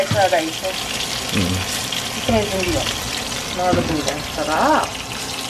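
Chicken nuggets frying in shallow oil in a frying pan: a steady sizzle, with a voice heard briefly now and then over it.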